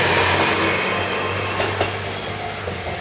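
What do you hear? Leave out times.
A four-car train of JR East KiHa E130 series diesel railcars pulling away from a station.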